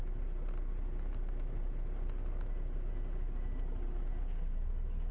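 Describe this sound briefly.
MAN truck's diesel engine heard from inside the cab, running at low speed while the truck is manoeuvred, a steady low rumble with scattered clicks and rattles.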